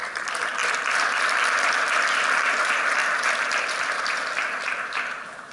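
Audience applauding: the clapping starts suddenly just after the start, holds, then fades away near the end.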